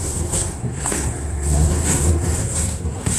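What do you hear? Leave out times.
Hands kneading whole-wheat bread dough on a countertop.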